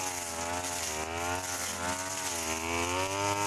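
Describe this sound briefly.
Backpack brush cutter engine running under load, its pitch wavering up and down continually as the 41 cm blade is swung through tall grass.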